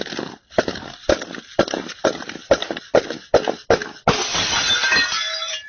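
A large glass bottle full of Lego bricks tumbling down concrete steps: a rapid run of knocks, about three a second, as it strikes step after step. About four seconds in it shatters in a long crash of breaking glass and spilling plastic bricks, which stops abruptly about a second and a half later.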